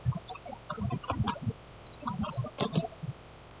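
Computer keyboard keys and mouse buttons clicking in quick, irregular taps, with a couple of short pauses.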